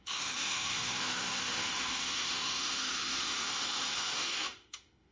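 Two cordless impact drivers, a DeWalt DCF840 and a Milwaukee M18 Fuel Gen 3 (2853), hammering together as they drive 6-inch TimberLOK screws into stacked lumber. They start under half a second in and cut off together about four and a half seconds in, followed by a single click.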